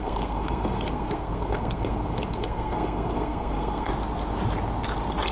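A mouthful of flaky pastry being chewed close to the microphone: faint, irregular mouth clicks and a few small crunches.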